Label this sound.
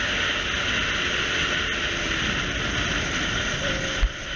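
motorcycle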